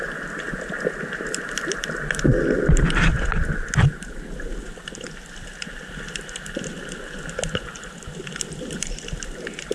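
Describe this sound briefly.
Muffled underwater sound recorded by a camera submerged over a coral reef.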